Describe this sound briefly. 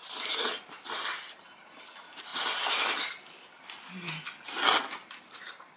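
Eating sounds from a person having hot kimchi rice porridge with noodles.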